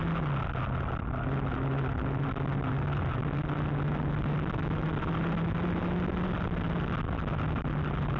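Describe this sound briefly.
Old street banger's engine running hard under load, heard from inside the car, its pitch stepping up and down as the driver accelerates and lifts.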